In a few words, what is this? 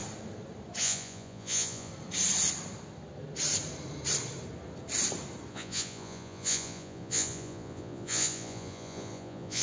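spray paint can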